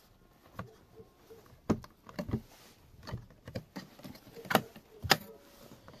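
Irregular hollow plastic knocks and clunks as the white plastic collection bin of a garden shredder is gripped and pulled out from under the shredder's housing. The shredder itself is not running.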